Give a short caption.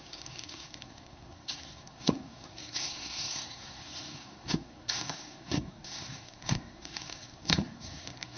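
Bubbly foam slime being pressed and squished by hand.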